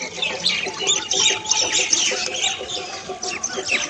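Many birds chirping at once, a dense run of short, high, overlapping calls.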